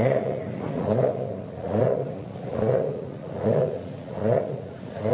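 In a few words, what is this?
car engine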